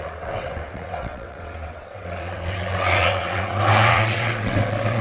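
1000 bhp turbodiesel race truck engine under power as the truck comes through a corner. It grows louder about two seconds in, and its low, steady note rises slightly towards the end.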